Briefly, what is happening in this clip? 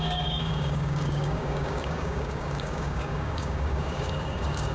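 A hand squeezing and mixing water-soaked rice (panta bhat) on a plate, making wet, watery mixing sounds.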